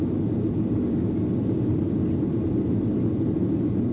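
Steady low drone inside the cabin of a Boeing 737-800 climbing after takeoff: its CFM56 turbofan engines and the airflow past the fuselage.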